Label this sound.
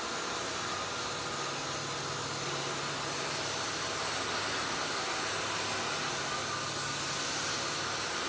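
machinery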